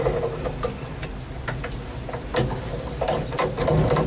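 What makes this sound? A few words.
faucet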